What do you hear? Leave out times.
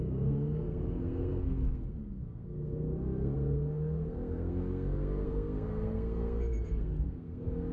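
Interior sound of a 2023 Subaru BRZ's 2.4-litre flat-four, breathing through a catless unequal-length header and HKS Hi Power single-exit catback, in a hard pull toward redline.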